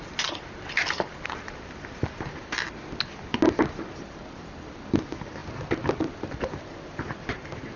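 Irregular soft clicks, taps and rustles of hands handling small plastic headset parts and fittings, the loudest a little under three and a half seconds in.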